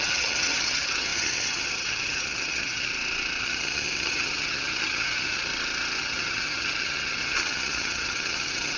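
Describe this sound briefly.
Snowblower engine running steadily under load as the machine throws snow out of its chute.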